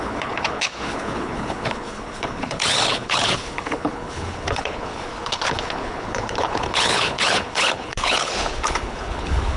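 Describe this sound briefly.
Hand tools working on an engine's air intake: bursts of socket-ratchet clicking and sharp metal and plastic knocks as the intake parts are fastened.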